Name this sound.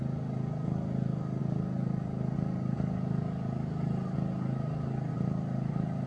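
engine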